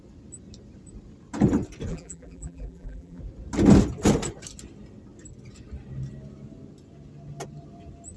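Riding along a road in a moving vehicle: two loud bursts of noise about one and a half and three and a half seconds in, then a steady low engine hum, with a single sharp click near the end.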